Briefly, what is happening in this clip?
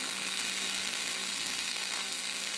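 AC TIG welding arc on aluminium sheet at about 80 amps, buzzing steadily.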